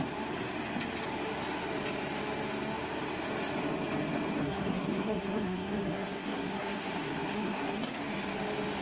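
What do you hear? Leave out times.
Caterpillar 320D2 excavator's diesel engine running steadily.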